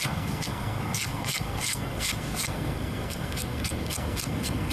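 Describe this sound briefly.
Hands squeezing and stirring wet glass noodles in a steel pot of soaking water.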